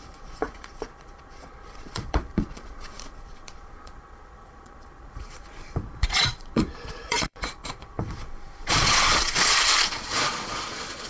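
A trading card and its clear plastic holder handled by hand: scattered light clicks and taps, a sharp plastic click about six seconds in with a few smaller ones after it, then a burst of crinkling, rustling noise lasting just over a second near nine seconds in.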